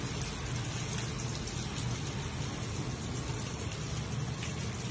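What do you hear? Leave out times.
Water pouring from the rock wall into a bathing pool, a steady trickle and splash.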